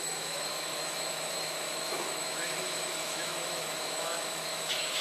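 Industrial powder blender running: a steady motor and drive drone with a constant whine over the noise of its agitators turning through dry powder.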